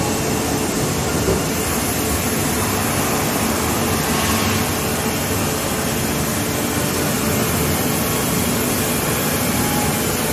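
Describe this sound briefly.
A 2016 Haas EC-400 horizontal machining center running with flood coolant: a steady wash of noise from coolant spraying and splashing against the inside of the enclosure window, over the machine's running sound.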